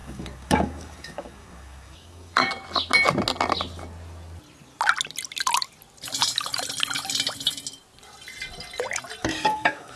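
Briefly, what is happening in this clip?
Clear liquid dripping from a glass bottle into a clay bowl.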